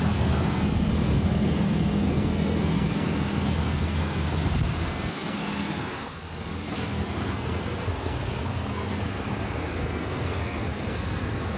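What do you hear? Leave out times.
D&S 5000 touchless car wash gantry spraying high-pressure water over a pickup, a steady hiss of spray.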